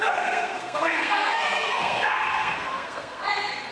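Several people's voices overlapping: indistinct chatter and short raised calls, none of it clear speech.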